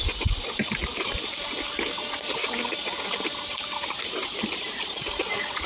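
Close-up eating sounds: chewing and lip-smacking as rice and pork are eaten by hand, a scatter of short irregular wet clicks, with the odd light tap of fingers on a plate.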